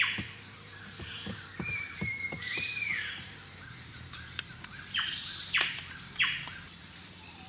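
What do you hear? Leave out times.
Birds calling with many short, sharp whistled notes and some warbling phrases, repeated throughout, over a steady high-pitched drone of insects.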